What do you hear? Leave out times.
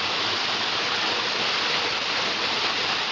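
Steady rushing of a rocky stream, water pouring between boulders and over small cascades, a constant hiss.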